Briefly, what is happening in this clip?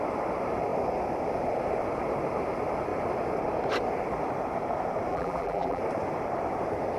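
Fast-flowing white water rushing over rocks in a small river, a steady even rush throughout.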